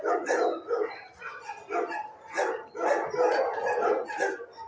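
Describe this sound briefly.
Shelter kennel dogs barking over and over.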